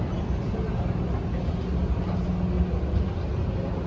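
Escalator running, a steady low rumble from its drive as it is ridden down.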